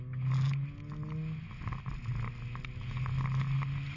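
Mazda RX-8's twin-rotor rotary engine accelerating hard, its pitch rising, dropping at a gear change about one and a half seconds in, then rising again, with wind noise over it.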